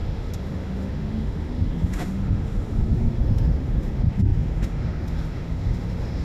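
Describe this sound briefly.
Wind buffeting the microphone in strong gusts.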